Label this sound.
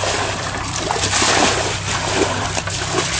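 water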